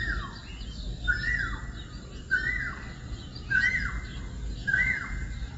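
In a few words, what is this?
bird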